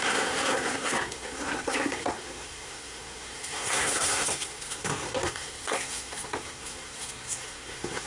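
Rustling and crinkling of bubble wrap and packaging as parts are pulled from a box, loudest about three and a half seconds in, with scattered light clicks and knocks of hard resin model parts being handled and set down.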